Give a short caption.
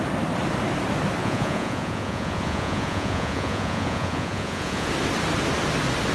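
Rushing floodwater in a river running bank to bank.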